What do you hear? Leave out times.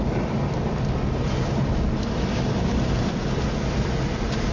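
Steady, loud road and engine noise from a car driving, with a low hum that wavers up and down.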